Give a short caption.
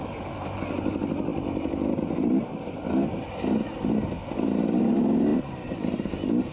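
KTM 300 XC's two-stroke single-cylinder engine revving in short on-off bursts as the throttle is worked.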